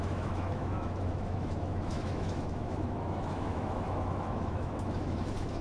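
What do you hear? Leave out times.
Simulated Dennis Dart single-deck bus with Plaxton Pointer body, heard from inside while driving: a steady low engine drone over road noise, with occasional short clicks and rattles.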